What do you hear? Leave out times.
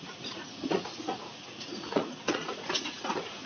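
Automatic screw-locking assembly machine running, with frequent irregular clacks and knocks from its moving parts.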